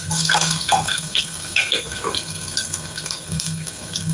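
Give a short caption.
Garlic frying in hot oil in a pan on a gas burner: a steady sizzle with scattered pops and crackles.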